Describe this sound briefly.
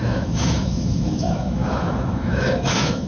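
Crows cawing repeatedly in short calls, faint, with a few sharp clicks heard close up between them.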